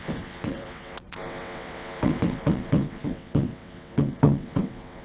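Marker pen writing on a whiteboard: a quick run of short, separate scratchy strokes.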